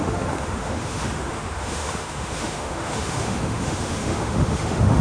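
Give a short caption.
Wind buffeting the microphone on the deck of a river cruise boat under way, over the steady rush of the boat moving through the water.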